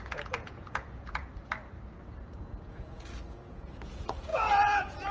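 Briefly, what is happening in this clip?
People's voices talking near the throwing circle.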